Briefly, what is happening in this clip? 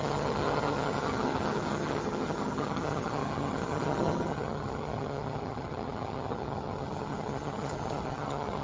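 GAZ Sobol 4x4 van engine working hard in deep forest ruts, its revs rising and falling as the vans try to pull a stuck van free.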